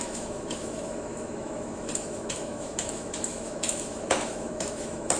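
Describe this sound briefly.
Hands shaping stuffed semolina dough balls: scattered soft clicks and taps, some handling sounds against a glass bowl, over a steady faint room hum.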